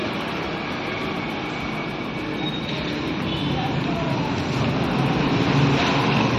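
Steady street noise of road traffic, an even rumble.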